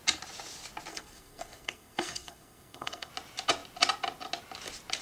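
Screwdriver turning cam lock fittings to lock a pine drawer side to the drawer front: a run of small irregular clicks and taps, busiest in the second half.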